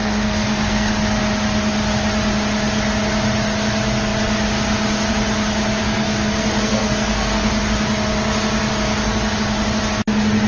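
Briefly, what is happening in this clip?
Steady hum and hiss of restaurant kitchen equipment over a range where rows of stone dizi pots are boiling.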